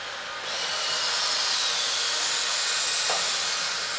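Servo motors of a 3D-printed InMoov humanoid robot whirring as its arms swing out, a steady hissing whir that starts about half a second in, with one short chirp a little past the middle.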